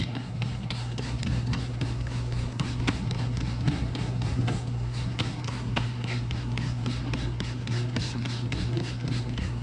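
Hand trigger spray bottle squirting soapy water in a rapid, even series of short sprays, over a steady low hum: a soap-water leak check on an air-pressurized heater core and valve.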